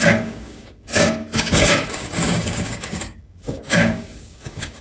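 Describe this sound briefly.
Quilted fabric rubbing and sliding on the sewing machine table, with irregular clicks and knocks from handling. There are short stretches of steady stitching on an industrial straight-stitch machine as a patch label is sewn on.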